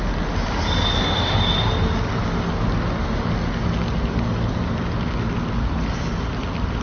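Steady road traffic noise, with a short high-pitched tone lasting about a second, starting around a second in.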